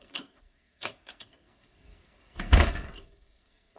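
A few light clicks, then a door being shut with a thud about two and a half seconds in, the loudest sound here.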